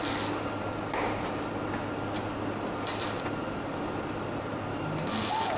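Scotch-Brite pad on a grinder scrubbing a door-panel piece to smooth it: a low steady hum with several short scratchy hisses as the pad is worked over the surface.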